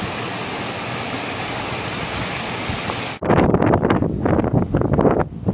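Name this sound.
rushing noise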